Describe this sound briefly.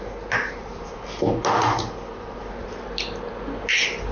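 Hen's eggs being cracked into a small ceramic bowl.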